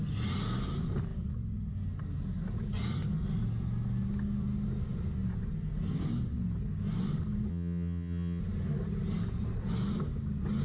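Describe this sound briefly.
Jeep Wrangler's engine running with a steady low rumble as it crawls over a rocky trail, with scattered knocks and clunks from the tyres and chassis on the rocks.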